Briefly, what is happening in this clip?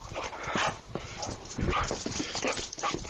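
Basset hound puppy making short, faint play growls while mouthing and tugging at a sleeve, mixed with scattered knocks and rustles from clothing and the handheld camera.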